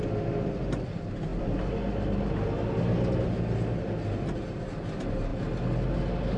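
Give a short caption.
Farm tractor's engine running steadily, heard from inside the cab, with a steady hum whose level dips briefly a few times.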